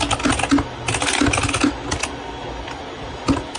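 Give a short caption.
Typing on a mechanical computer keyboard.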